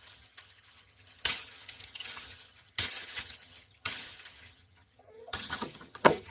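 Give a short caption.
Irregular sharp chopping strikes of a blade cutting through sugarcane stalks, with crisp cracks between them.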